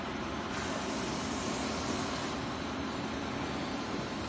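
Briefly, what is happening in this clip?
Combined sanding and brushing machine for door making running with a steady, even noise.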